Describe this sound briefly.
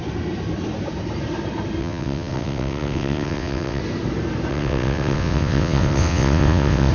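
Norfolk Southern intermodal freight train rolling through a grade crossing, a steady rumble of cars and wheels on the rails.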